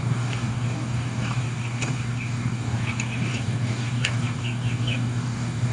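Small birds chirping, with a quick run of chirps from about halfway through, over a steady low hum. A few faint sharp clicks stand out.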